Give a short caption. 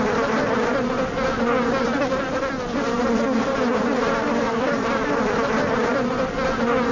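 A steady low buzz that wavers slightly in loudness and carries on without a break.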